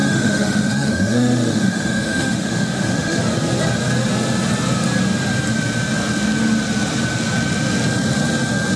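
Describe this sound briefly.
A Ferrari 250 GTO's V12 engine idling steadily, with a thin, steady high whine over the low engine note.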